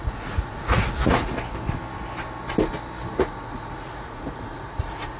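Handling noises from a 3D printer's metal frame being gripped and turned: scattered light knocks and clicks with some rustling, the loudest knock about two and a half seconds in.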